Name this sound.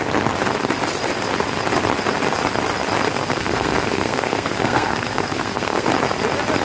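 rain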